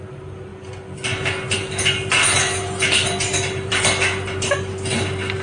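Indian ringneck parakeet scraping and chewing a plastic measuring spoon with its beak: a scratchy, rasping run of small clicks and scrapes starting about half a second in. A steady hum runs underneath.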